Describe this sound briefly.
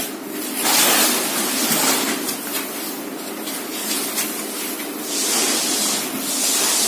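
Plastic and foam packing wrap on a rolled mattress rustling and crinkling as it is handled and pulled, in irregular bursts.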